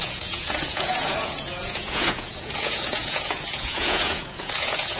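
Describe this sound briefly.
Dry, dusty cardboard being crushed and crumbled between the fingers: a dense, continuous run of crunches and crackles.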